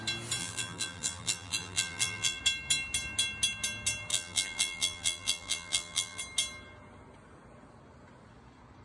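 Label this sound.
crossing bell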